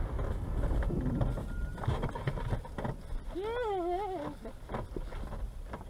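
A hang glider pilot's footsteps and rustling in dry grass, with light wind on the microphone and scattered ticks from the glider's frame. About three and a half seconds in comes one brief, high, wavering voice-like call that rises and then falls.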